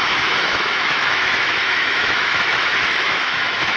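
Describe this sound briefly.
Steady rolling noise of an O gauge model train's metal wheels running along the track, heard from on board the flatbed car that the locomotive is pushing.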